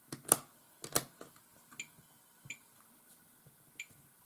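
A multimeter and its test leads being handled: a few sharp knocks in the first second and a half, then four light clicks spread over the rest.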